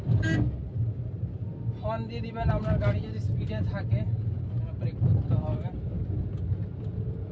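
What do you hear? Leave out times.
Steady engine and road rumble inside a moving Suzuki car's cabin.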